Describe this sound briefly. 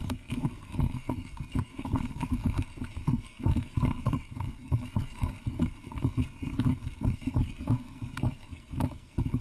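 Lake water slapping and sloshing against a camera riding at the surface, mixed with the splashing of a swimmer's freestyle strokes, in quick irregular low pulses.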